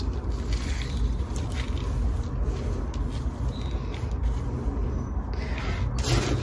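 Potting mix with perlite being tipped from a small pot and pressed down by hand around a plant in a pot: soft crumbly rustling and scraping of soil, with a slightly louder scrape near the end, over a low steady hum.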